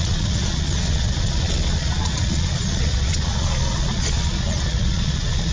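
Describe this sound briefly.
Outdoor ambience: a steady low hum and a thin steady high whine, with a few short, high-pitched chirps scattered through it.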